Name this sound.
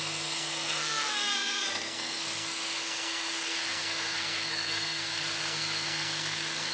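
biscuit joiner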